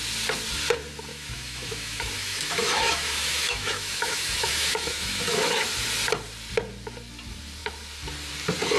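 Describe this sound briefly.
Minced meat frying in hot oil in an aluminium pot, sizzling as it is stirred and tossed with chopsticks and a metal ladle.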